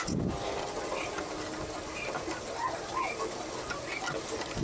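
Handling noises from an opened Canon MG2440 inkjet printer as a flat ribbon cable is eased back into the print-head carriage. A sharp click and a dull thump come just after the start, then a few faint ticks.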